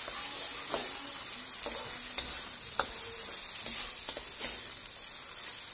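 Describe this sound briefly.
Sliced okra and egg sizzling in a wok.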